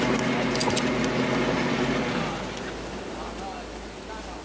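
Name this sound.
vehicle engine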